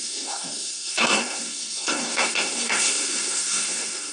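Chopped tomatoes sizzling hard in hot oil and fried spice paste in a pressure cooker on a gas stove, being stirred, with a few sharp clacks of the stirring utensil against the pot about a second in and again between two and three seconds in.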